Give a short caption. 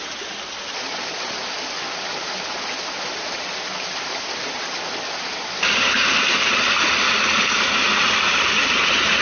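Creek water flowing and a small waterfall splashing into a rocky pool, a steady rushing.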